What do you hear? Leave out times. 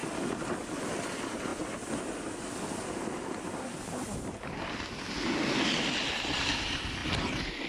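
Wind rushing over an action camera's microphone during a fast run downhill, mixed with the scrape of a snowboard sliding over snow. The noise swells and eases as the rider turns.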